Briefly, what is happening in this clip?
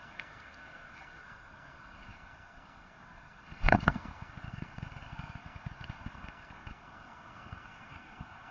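Road traffic passing over a steady outdoor hiss.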